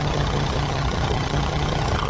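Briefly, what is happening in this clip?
A Jeep's 3.0 CRD V6 turbodiesel idling steadily, picked up close to the open engine bay.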